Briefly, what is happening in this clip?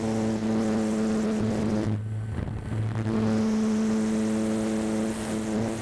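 Electric motor and propeller of a Phoenix 2000 RC motor glider, heard from on board, running under power and changing pitch with the throttle, with two brief dips. A rush of air swells and fades several times as the plane dives and banks.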